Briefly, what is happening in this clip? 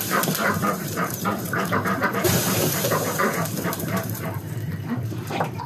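Wood fire crackling inside a clay tandoor.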